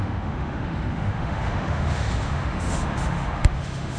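Steady low hum of motor vehicle traffic, with a single sharp click about three and a half seconds in.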